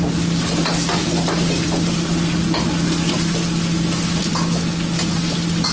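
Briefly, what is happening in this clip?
Stir-frying in a wok over a high-flame restaurant wok burner: the metal ladle scrapes and clanks against the wok again and again amid sizzling, over a steady low hum.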